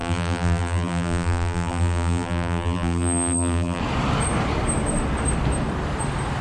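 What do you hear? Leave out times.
Steady city traffic and road noise heard while riding a Sur Ron electric dirt bike through the streets.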